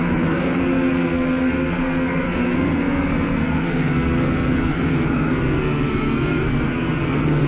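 Small drone's electric motors and propellers whining steadily, several pitches at once that shift slightly as it adjusts its flight, dipping a few seconds in and rising again near the end. Heard close up through the drone's own camera microphone.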